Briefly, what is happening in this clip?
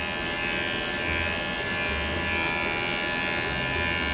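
Electric pet hair clipper running steadily, clipping a Chihuahua's fur, with an even motor hum.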